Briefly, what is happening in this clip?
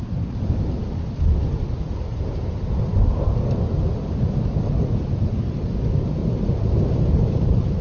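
Thunder rolling.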